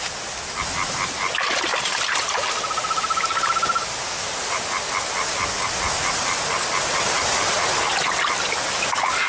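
Frogs croaking: series of short, evenly repeated pulsed calls, with one longer even trill about two and a half seconds in, over a steady high hiss.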